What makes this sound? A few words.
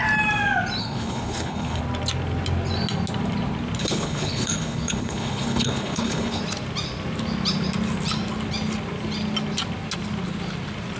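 rooster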